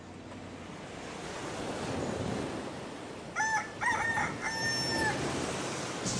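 A rooster crowing once, a three-part crow whose last note is the longest. Before it there is a rushing noise that grows steadily louder.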